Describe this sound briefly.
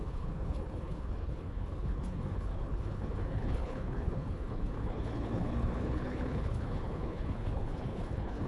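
KTM Duke 250's single-cylinder engine running steadily while riding at road speed, mixed with wind and road noise.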